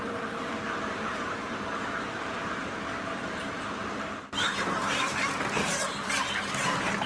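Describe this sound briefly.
Broiler chickens in a crowded shed, a din of birds over a steady hum.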